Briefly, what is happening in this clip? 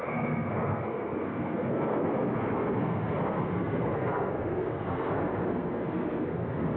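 Airbus A320-family jet airliner's engines at takeoff thrust during the climb-out: loud, continuous jet noise that swells and eases in waves.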